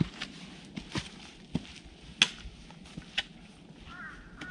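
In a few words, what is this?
footsteps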